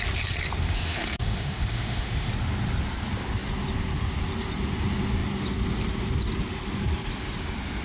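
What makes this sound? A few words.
outdoor ambience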